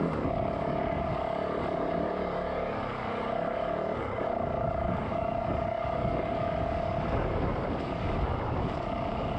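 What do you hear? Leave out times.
Yamaha dirt bike's engine running as it is ridden, holding a steady drone with a dense low rumble underneath.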